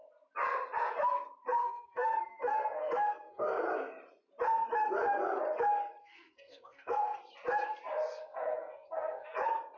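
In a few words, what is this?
dogs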